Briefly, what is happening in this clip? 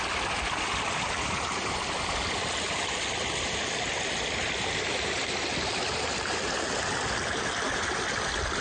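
Small rocky stream running and gurgling over stones, a steady rush of water.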